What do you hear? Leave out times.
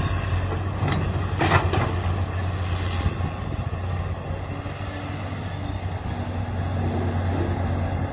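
Diesel engine of a Caterpillar E200B tracked excavator running steadily while it digs and swings.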